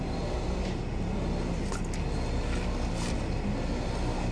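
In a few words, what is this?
engine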